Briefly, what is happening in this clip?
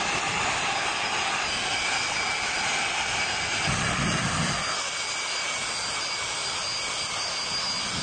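Heavy electric drill running steadily with a polishing pad buffing the painted steel of a truck cab: a rushing hiss with a steady high motor whine.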